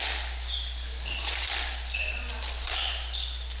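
Squash rally on a glass-walled hardwood court: the ball is struck and smacks off the walls roughly once a second, with short high squeaks of court shoes on the wooden floor between the hits.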